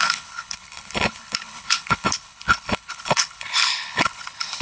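Plastic Lego bricks being handled and pressed onto the model: several sharp, scattered clicks and a brief rustling scrape.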